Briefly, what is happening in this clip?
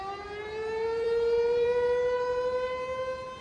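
ASC T-128 rotating outdoor warning siren sounding a wail, the attack signal.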